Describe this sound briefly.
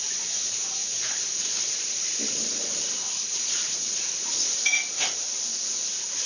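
Steady hiss with scattered light clinks and clicks, the sort made by dishes and cutlery being handled.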